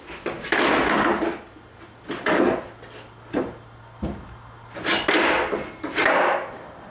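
Skateboard clacking on a low wooden bench and a concrete floor during tail stalls: several sharp knocks of the deck and wheels hitting wood and concrete, each followed by a brief scrape of the wheels rolling.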